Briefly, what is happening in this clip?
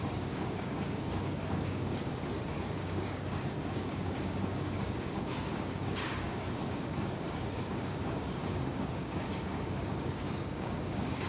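Ham sausage machine running: a steady mechanical din over a low drone, with small high clicks in quick clusters and three short hisses.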